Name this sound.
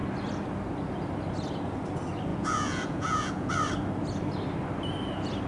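crow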